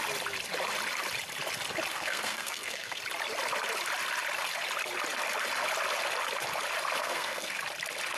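Water gushing steadily from an outlet pipe and splashing over a fish held in hands beneath it, running into shallow water. The sound cuts off abruptly near the end.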